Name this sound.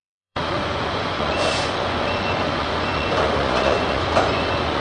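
truck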